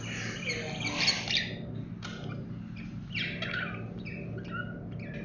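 Caged budgerigars chirping and chattering: a dense run of short high chirps in the first couple of seconds, then scattered single chirps, over a faint steady low hum.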